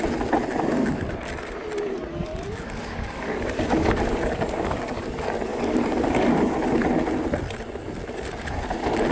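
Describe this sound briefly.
Electric mountain bike riding down a rocky dirt trail: tyres rolling over loose stones and the bike rattling, with a continuous rushing noise that swells and eases.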